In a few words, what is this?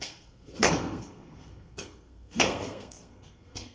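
strikes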